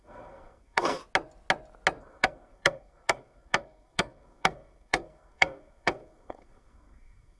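A stone hammered against a motorcycle's bent brake lever, about thirteen sharp metallic knocks at a steady two or so a second, to bend the lever back out after a crash.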